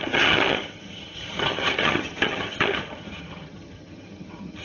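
Paper rustling: a printed instruction leaflet being handled and its pages turned, in several short rustles over the first three seconds.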